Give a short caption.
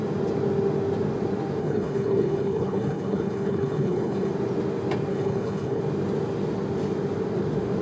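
Steady running noise inside the passenger car of a Pendolino electric train moving along the track, with a constant hum throughout.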